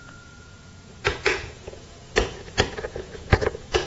Sound effects > Objects / House appliances
Button Pressing, plastic
The plastic pump of a hand sanitizer bottle
button, handle, spring